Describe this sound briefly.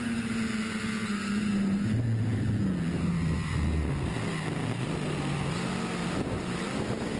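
Multirotor drone's electric motors and propellers buzzing loudly, heard close from its onboard camera.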